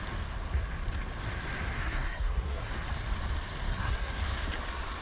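Steady rush of whitewater, with wind and handling rumble buffeting the GoPro's microphone.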